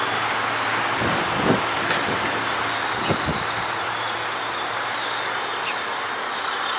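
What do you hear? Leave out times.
Electric motor and gear drive of an Axial RC Jeep Cherokee crawler whining as it is driven over crusted snow.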